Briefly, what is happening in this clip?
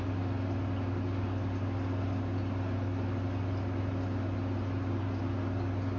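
Steady low hum of a small room's background, with a few faint light rustles of thin plastic sheet being handled.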